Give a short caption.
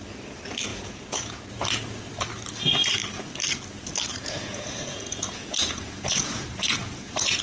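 Mouth sounds of a person chewing a mouthful of steamed momo with lips closed.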